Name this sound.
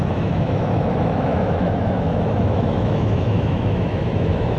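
jet engine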